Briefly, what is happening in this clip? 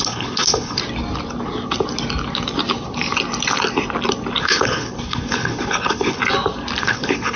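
A person eating pesto fusilli face-first off a plate, without hands: faint, irregular chewing and mouth sounds with scattered small clicks.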